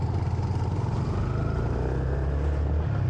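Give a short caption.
Small motorcycle's engine running under way.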